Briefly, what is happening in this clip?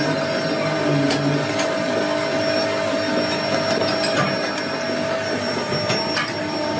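Steady drone of running workshop machinery, with a few sharp metal clinks scattered through it as steel mold boxes and cylinder cores are handled.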